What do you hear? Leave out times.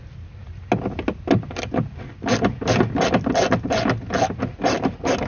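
A hand tool working the fasteners on a car's plastic front fender liner.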